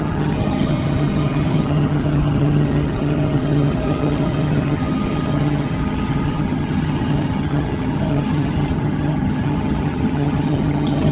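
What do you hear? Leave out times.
ASV RT-40 compact track loader's diesel engine running steadily, heard from the operator's seat in the cab while the machine grades sand.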